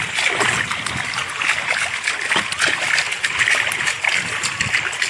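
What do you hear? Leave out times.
Bare feet splashing through ankle-deep water, a quick, irregular run of splashes and sloshes from people walking fast.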